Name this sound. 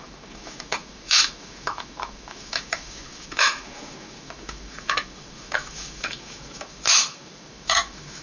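earbuds case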